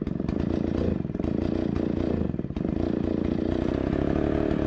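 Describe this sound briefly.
Stihl 090 two-stroke chainsaw running and revving as it rip-cuts lengthwise along the top of a large spruce log, with the pitch shifting under load.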